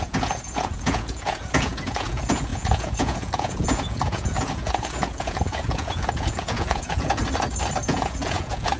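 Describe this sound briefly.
Hooves of a pair of carriage horses clip-clopping steadily on a paved lane as they pull a horse-drawn carriage.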